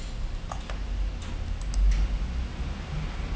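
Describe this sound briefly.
A computer mouse clicking a few times at irregular intervals, over a low steady hum.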